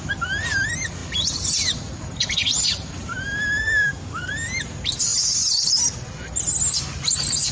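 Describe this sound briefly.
Infant macaque crying.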